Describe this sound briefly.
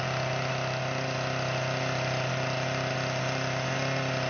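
Poulan Pro two-stroke gas chainsaw running.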